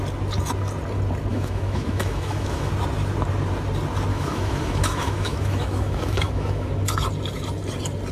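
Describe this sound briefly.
Thick freezer frost being scraped with a utensil: several clusters of quick rasping strokes with quieter stretches between, over a steady low hum.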